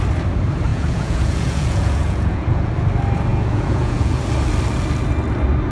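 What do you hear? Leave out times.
Wind buffeting the microphone over a steady outdoor rumble.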